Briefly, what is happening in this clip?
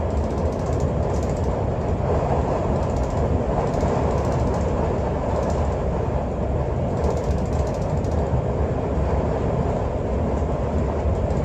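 Cabin running noise aboard a Class 365 Networker Express electric multiple unit: a steady rumble of wheels on rail with a few faint clicks.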